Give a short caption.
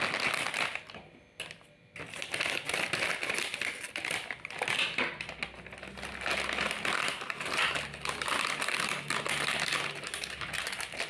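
Plastic chocolate-bar wrappers and their outer bag crinkling and rustling as they are handled and one bar is unwrapped. The crinkling comes in bursts.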